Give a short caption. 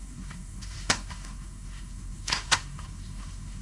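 Hoe and shovel blades chopping and scraping into loose soil, about six irregular strikes, a few of them sharp.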